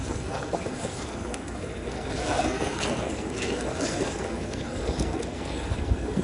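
Sea water lapping and gurgling among concrete tetrapods at the water's edge, with a few faint clicks. Near the end a man makes a short low vocal sound.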